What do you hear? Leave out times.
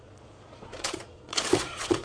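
Wooden spatula scraping and knocking against a stainless steel mixing bowl and a paper-lined pot as sticky seed dough is scooped across: a few scattered knocks.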